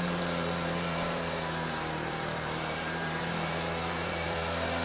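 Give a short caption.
Gas-powered backpack leaf blower running steadily at working speed, a constant engine drone with a rush of blown air.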